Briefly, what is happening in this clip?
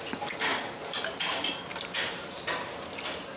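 Chopsticks and tableware clinking and tapping against ceramic noodle bowls during a meal.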